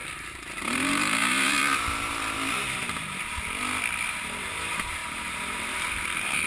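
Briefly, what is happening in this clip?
Dirt bike engine revving up and down repeatedly as it is ridden round a dirt track, heard from a helmet camera over steady wind and track noise.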